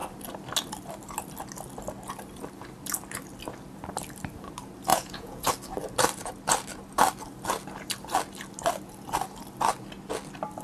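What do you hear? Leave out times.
Close-miked eating of spicy cold noodles with young radish kimchi, cucumber and whelk, and a pan-fried dumpling: a steady run of crisp crunches and wet mouth clicks while chewing.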